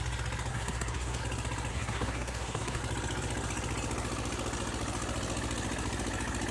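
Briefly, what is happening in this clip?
Ursus C-330M tractor's two-cylinder diesel engine running hard at full throttle as it climbs a steep hill pulling a trailer.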